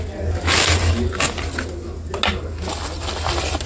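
Plastic of a soda-bottle bait hive crinkling as it is handled, with a rustling swish about a second in and two sharp clicks about a second apart.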